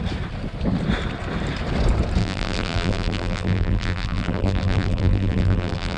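Wind buffeting the microphone over the rumble of a mountain bike riding a dirt singletrack, with short rattles and clicks from the bike over bumps.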